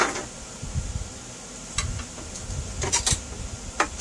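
Sharp plastic clicks and taps as a cut half of a Onewheel GT's hard plastic fender delete is handled and pressed into place against the board, a cluster of them near the end, over a low steady hum.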